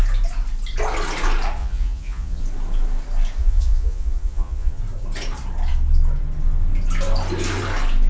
Wied Ix-Xaqqa, Birżebbuġa, Malta - water in concrete chamber, aircraft crossing
Wied Ix-Xaqqa, near Freeport Malta, concrete chamber, water flow, aircraft crossing
(SD702 DPA4060)
3 April 2017, ~14:00